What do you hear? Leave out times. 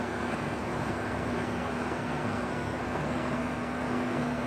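Diesel tractors and forage-unloading machinery running steadily at the silo as a wagon of chopped alfalfa is unloaded, with a constant low hum throughout.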